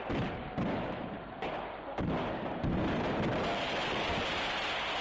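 Fireworks display: loud firework bangs in quick succession, about every half second, merging about two and a half seconds in into continuous dense crackling and banging.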